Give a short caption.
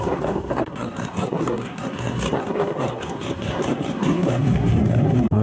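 Race-car engines at a drag meet.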